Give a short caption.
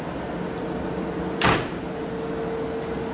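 A stationary Kintetsu 9000 series electric train idling at the platform, its onboard equipment giving a steady hum with one held tone.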